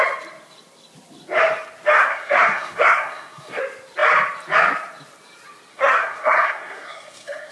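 A dog barking during rough play with another dog: about a dozen short barks in three bouts, two at the start, a quick run of seven in the middle and two more near the end.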